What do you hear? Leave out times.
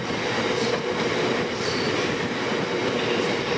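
Freight train wagons rolling past, a loud, steady rumble of steel wheels on the rails with clicks as they cross the rail joints.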